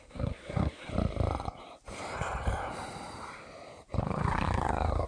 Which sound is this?
MONSTER BREATH 2
Heavy breathing
MKH 416